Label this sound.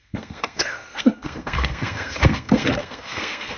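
packaging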